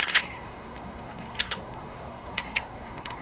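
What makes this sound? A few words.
camping stove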